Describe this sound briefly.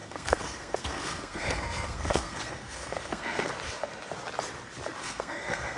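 Hikers' footsteps on a dirt and rock forest trail: irregular scuffing and crunching with scattered sharp clicks.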